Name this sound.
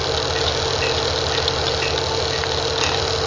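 bus engine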